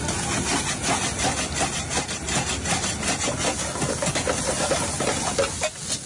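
Chopped onions sizzling in hot oil in a wok over a gas burner, while a metal ladle scrapes and clinks against the pan.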